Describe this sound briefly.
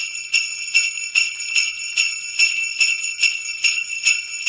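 Sleigh bells jingling, shaken in a steady rhythm.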